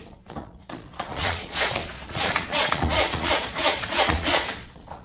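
Quick, repeated rubbing strokes on wet paint protection film laid over a car's rear quarter panel, several strokes a second, with a brief pause about half a second in and another near the end.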